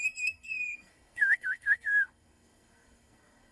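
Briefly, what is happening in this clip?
Juvenile pied butcherbird singing.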